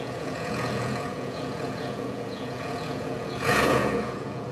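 Lowered pickup truck's V8 with a loud aftermarket exhaust, rumbling at low speed as the truck is driven slowly. About three-quarters of the way through there is one brief, loud blip of throttle.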